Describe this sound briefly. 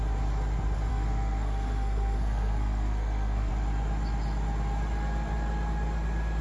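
Diesel engine of a 60-ton barge-mounted crane running steadily under load, with a steady whine over a deep rumble, as it hoists a boat of about 20,000 pounds.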